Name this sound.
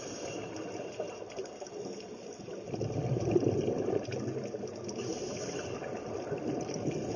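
flooded camera housing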